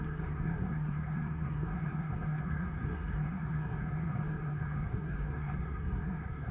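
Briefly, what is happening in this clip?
Sling 2 light aircraft's Rotax 912 flat-four engine and propeller running steadily in flight, heard from inside the cockpit.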